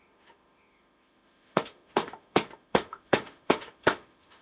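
Seven sharp hand slaps in a row, about two and a half a second, starting a little under two seconds in.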